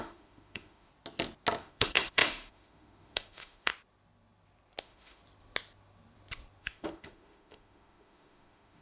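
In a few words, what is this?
plastic packaging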